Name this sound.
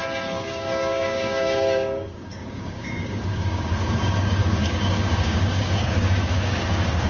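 freight train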